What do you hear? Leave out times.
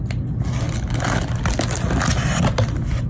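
Plastic packaging bags crinkling and rustling in irregular bursts as lock parts are unwrapped and pulled from a cardboard box.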